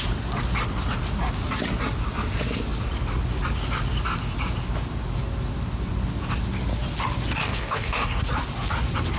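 Black Labrador Retrievers panting, with scattered short sharp sounds: the loudest about one and a half seconds in, and a run of them near the end.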